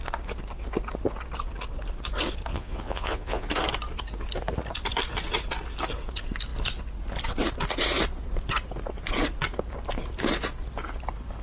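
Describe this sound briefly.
Close-miked eating.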